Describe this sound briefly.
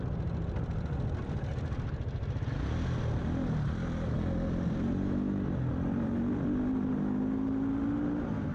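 Go-kart engine running hard under load.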